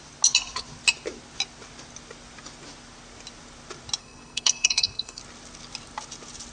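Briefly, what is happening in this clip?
Metal spoon scraping and clinking against the inside of a glass jar, scooping out the last of the chia pudding: a few light clicks and taps in small clusters.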